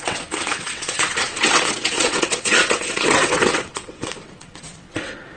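A foil trading-card packet being torn open and crinkled by hand, a dense crackling rustle. About three and a half seconds in it fades to faint handling of the cards.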